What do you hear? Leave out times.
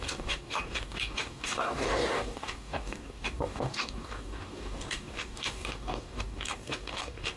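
A man chewing mouthfuls of rice and curry close to the microphone.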